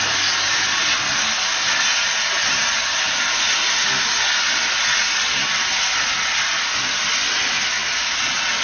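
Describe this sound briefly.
BR Standard Class 8 Pacific 71000 'Duke of Gloucester' moving slowly with its cylinder drain cocks open: a loud, steady hiss of steam blowing out at the cylinders.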